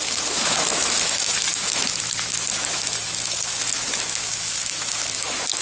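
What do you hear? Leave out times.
Thick-fried tofu (atsuage) sizzling in oil in an iron frying pan on a camp stove, a steady frying hiss dotted with small pops. A faint low hum sits underneath for much of the time.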